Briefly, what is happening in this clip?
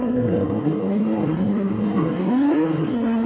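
Dirt bike engine under way, its pitch climbing and dropping over and over as the throttle is opened and closed and it shifts gears.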